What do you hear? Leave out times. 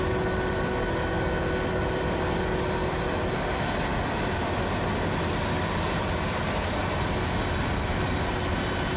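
Forage harvester chopping maize: loud, steady machine drone.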